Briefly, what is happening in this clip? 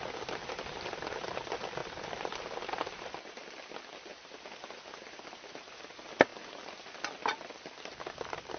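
Steady rain pattering on leaves and ground, a dense hiss of small drops.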